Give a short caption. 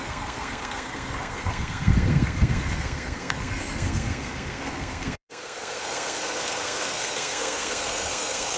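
Custom LEGO trains running at speed around a plastic LEGO track: a steady whirring and rattling of the train motors and wheels. The sound breaks off at three hard cuts and is louder in the later shots, where a train passes close by.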